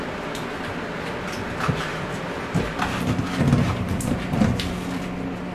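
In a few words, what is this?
kitchen tools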